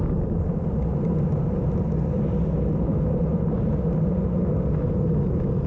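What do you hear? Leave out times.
Wind rushing over a bike-mounted GoPro camera's microphone during a fast road-bike descent: a loud, steady low rumble with no break.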